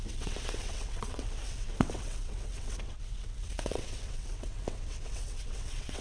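Hands crushing and crumbling clumps of coloured baking soda powder: soft crunches and grainy rustling, with a sharper crunch a little over one and a half seconds in and a cluster of crunches around four seconds.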